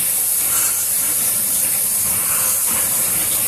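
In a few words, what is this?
water tap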